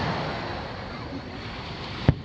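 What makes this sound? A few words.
fireworks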